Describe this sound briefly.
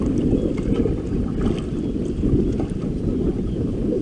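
Wind buffeting the microphone on an open boat: a steady low rumble without pauses.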